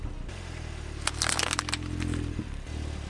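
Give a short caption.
Car engine idling low while its tyre rolls over and crushes objects.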